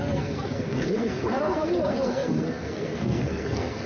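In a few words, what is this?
crowd voices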